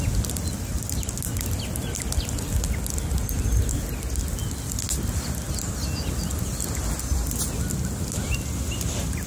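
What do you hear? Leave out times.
Bonfire of wooden planks and a log burning: a steady low rumble of flames with scattered sharp crackles and pops from the wood.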